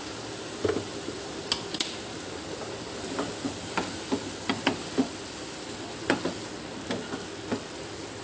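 Wooden spatula stirring and tossing shredded cabbage and capsicum in a steel frying pan, with irregular knocks and scrapes against the pan over a steady sizzle of frying.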